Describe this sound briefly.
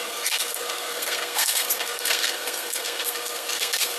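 Strips of clear packing tape being peeled off a laser printer's plastic casing: irregular sharp crackling and ripping in short spurts, over a faint steady hum.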